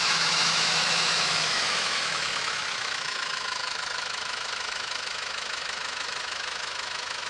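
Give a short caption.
New Holland TS110 tractor's diesel engine running steadily.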